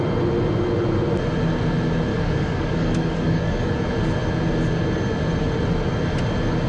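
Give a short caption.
Single-engine propeller aircraft's engine and propeller running at low power, heard from inside the cockpit, steady with a whine.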